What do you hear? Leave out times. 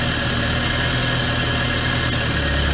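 Deutz-Fahr farm tractor's diesel engine running steadily at low revs while the tractor manoeuvres with its front loader.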